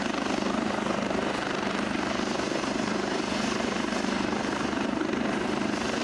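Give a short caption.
Eurocopter EC145 medical helicopter running steadily on the ground with its main rotor turning, a loud, even engine and rotor noise.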